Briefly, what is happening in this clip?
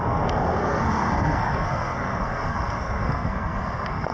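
Road traffic: a car passing close by.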